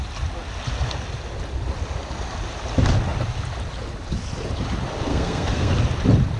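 Waves from a small storm breaking and washing over the rocks at the shoreline, with strong wind rumbling on the microphone. A louder surge comes about two and a half seconds in.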